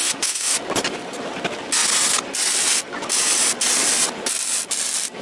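Wire-feed (MIG) arc welding on steel tubing: the arc crackles and hisses in runs of about a second, broken by several short pauses between welds.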